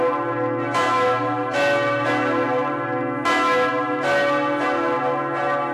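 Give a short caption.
Two large bronze church bells of 2.2 and 2.5 tonnes, cast by Lhéritier-Dubois, swinging in full peal at close range.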